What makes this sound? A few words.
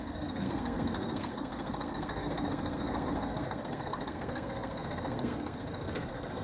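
diesel train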